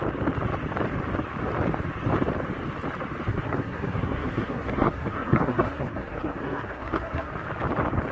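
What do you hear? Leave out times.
Wind buffeting the microphone of a camera riding along on a moving bicycle: a steady rushing noise with irregular gusty bumps.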